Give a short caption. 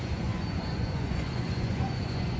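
Busy city road traffic: motorcycles, auto-rickshaws and cars running and passing close by in a steady rumble.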